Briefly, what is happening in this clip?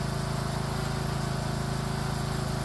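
Craftsman LT3000 lawn tractor engine running at a steady speed.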